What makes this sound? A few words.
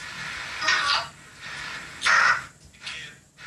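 noise bursts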